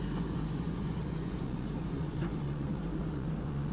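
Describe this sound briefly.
JCB 3DX backhoe loader's diesel engine running steadily under hydraulic load as the backhoe arm swings, dumps and digs.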